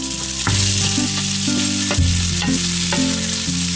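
Spaghetti and shrimp sizzling in butter in a nonstick frying pan while being stirred and tossed with a wooden spoon, with a few sharp knocks of the spoon against the pan.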